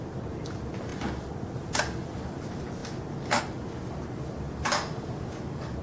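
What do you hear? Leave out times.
Slow steps of a person walking on aluminium forearm crutches and a prosthetic leg across a hard tiled floor.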